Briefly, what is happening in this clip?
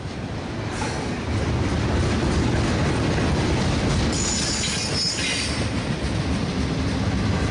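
Double-stack intermodal container well cars of a CSX freight train rolling past at speed: a steady heavy rumble of steel wheels on rail.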